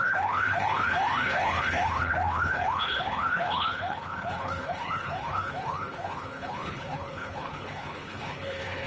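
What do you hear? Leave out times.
Komatsu PC200 hydraulic excavator's diesel engine running under load, swelling and easing as the machine digs and swings.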